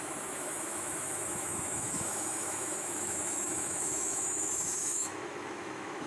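Air hissing steadily out of the neck of an inflated balloon as it deflates, cutting off suddenly about five seconds in as the balloon empties.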